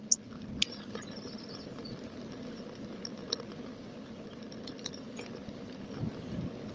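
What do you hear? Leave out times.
Bicycle ride sped up to double speed.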